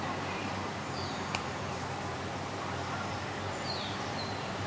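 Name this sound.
watch pusher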